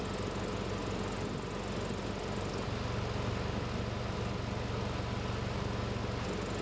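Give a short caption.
Volkswagen Golf R Mk7 Estate's 2.0-litre turbocharged four-cylinder idling steadily through a Remus valved cat-back exhaust, heard at the tailpipe with the exhaust valve flap about half open.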